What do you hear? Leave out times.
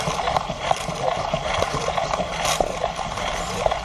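Hexapod robot's hobby servos whirring and grinding as it walks, their gears worn nearly smooth so they creak and grate, with the legs tapping and clicking irregularly on the floor.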